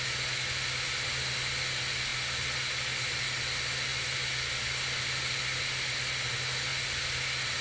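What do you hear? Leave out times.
Cirrus SR22's six-cylinder piston engine and propeller droning steadily in cruise flight, with a constant low hum under a loud, even rush of wind noise.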